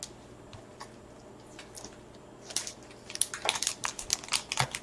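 Foil wrapper of a Panini NBA Hoops trading-card pack crinkling in gloved hands as it is handled for opening: a run of quick crackles that starts a little over halfway through.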